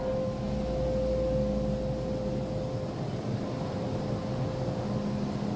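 MTR M-Train electric train standing at the platform with its doors open, its onboard equipment giving a steady hum and whine. A low drone under it eases off about halfway through.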